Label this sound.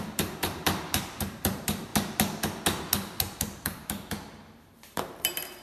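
meat mallet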